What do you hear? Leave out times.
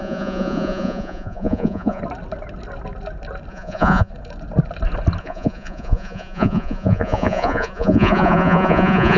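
Scuba diver breathing underwater through a regulator: a hissing inhale.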